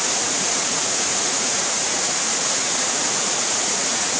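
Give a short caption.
Waterfall plunging into a rock pool.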